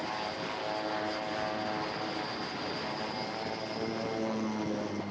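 Breguet Alizé's turboprop engine running at full power through a catapult launch and climb-out, a steady propeller drone under a high turbine whine. Near the end the whine fades and the engine tones drop slightly in pitch as the aircraft pulls away.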